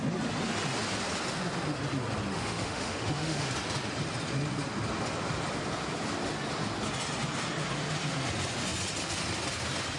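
Roller coaster car rolling along its steel track: a steady rattling rumble of the wheels on the rails.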